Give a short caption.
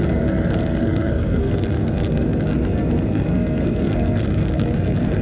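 Cabin noise of a Boeing 737-800 in flight, heard from a seat by the wing: its CFM56-7B turbofan engines running steadily. A dense rushing hum carries several steady whining tones.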